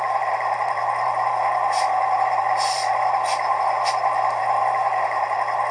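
Model locomotive sound decoder playing a V160 (BR 216) diesel engine sound through its small speaker, running steadily at idle while the model stands still. Four short hisses come in the middle of it.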